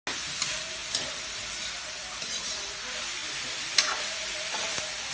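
Pancit noodles and vegetables sizzling in a pan as they are stir-fried. A spatula clicks against the pan a few times, loudest about four seconds in. The sizzle starts suddenly just after the beginning.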